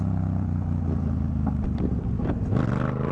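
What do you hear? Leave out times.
Motorcycle engine running steadily at low speed in traffic.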